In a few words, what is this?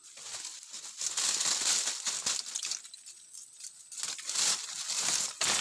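bamboo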